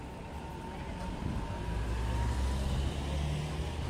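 A road vehicle driving past on a city street: a low engine rumble that swells about halfway through and eases near the end, over steady traffic noise.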